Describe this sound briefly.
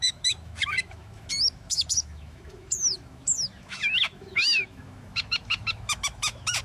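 Asian glossy starling singing: a fast, varied run of short high chirps, squeaky notes and brief whistles, with pauses between phrases.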